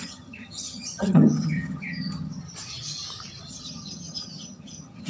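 A single sharp knock about a second in, with a brief low hum ringing after it; faint bird chirps in the background.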